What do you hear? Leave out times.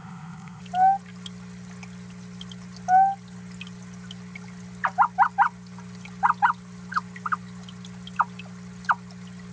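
Water trickling in a terrarium over a steady low hum, with short bright plinks of dripping water.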